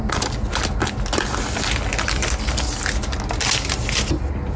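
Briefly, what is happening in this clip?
Kitchen handling sounds as a baked sponge cake is set on a metal wire cooling rack: scattered taps and clinks.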